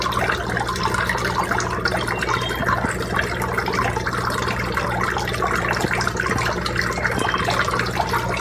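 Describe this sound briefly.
Hang-on tank filter pouring a steady stream of water into a tub of water, splashing and trickling over a low motor hum.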